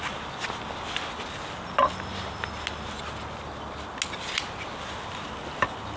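Scattered wooden knocks and sharp clicks of hand tools and a hazel pole being handled against a log, the loudest knock about two seconds in. Two sharp clicks close together a little past four seconds come as a folding pruning saw is opened.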